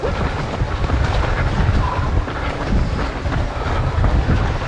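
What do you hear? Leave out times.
Wind buffeting a GoPro microphone worn by a runner, with a steady run of knocks from running footsteps and the camera jostling.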